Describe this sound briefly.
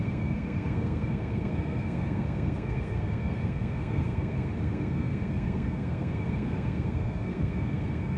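Airbus A321 cabin noise during the descent to land: a steady low rumble of engines and airflow, with a steady high whine running through it.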